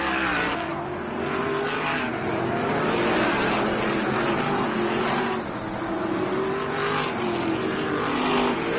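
Several race car engines running at speed together, their pitch rising and falling.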